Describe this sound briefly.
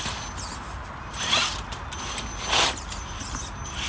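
Traxxas TRX-4 RC crawler's electric motor and drivetrain whirring in about five short bursts as the throttle is blipped to climb stone steps.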